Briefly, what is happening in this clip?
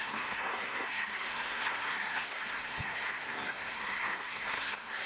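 Water from a hose pouring steadily into a water-filled concrete basin, splashing continuously on the surface.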